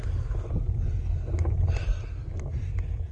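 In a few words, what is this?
breathing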